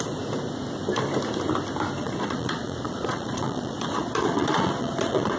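Plastic toy tractor being handled, its plastic parts and wheels giving scattered small clicks and knocks, with a louder clatter about four seconds in.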